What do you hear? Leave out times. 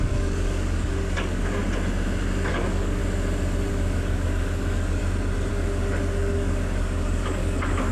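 Diesel engines of a Volvo EC210B long-reach excavator and a Hitachi ZX200 excavator running at a steady, low drone while they dig, with a few faint knocks scattered through.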